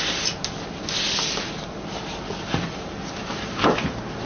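Paper sleeves and printed insert of a vinyl LP being handled: light rustling with a soft sliding hiss about a second in, and one sharp click near the end.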